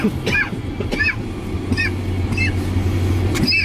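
A small bird chirping, short high chirps repeating irregularly about every half-second to second, over a steady low engine hum.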